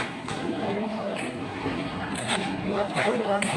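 Table tennis ball clicking a handful of times at irregular intervals on the table and paddles, over background chatter.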